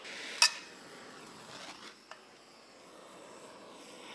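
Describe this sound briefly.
Handheld butane kitchen blowtorch flame hissing steadily against the side of a metal cake tin.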